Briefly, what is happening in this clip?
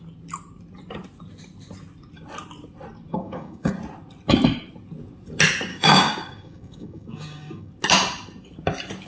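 Close-miked chewing of garri and beans with fried plantain, with a metal spoon and fork clinking and scraping on plates in scattered short taps.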